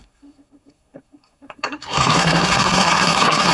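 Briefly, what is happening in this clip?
Industrial sewing machine with a welting (piping) foot stitching welt cord piping into vinyl, running at a steady speed.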